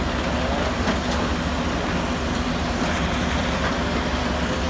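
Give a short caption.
Tracked mobile crusher running steadily as it crushes broken concrete into road base, a continuous heavy mechanical clatter over a steady engine drone. Now and then a louder knock stands out as chunks of concrete are dropped in and broken.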